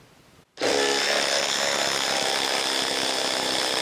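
Ryobi HP cordless impact driver hammering a 4-inch lag screw into a log. It starts abruptly about three-quarters of a second in and runs steadily.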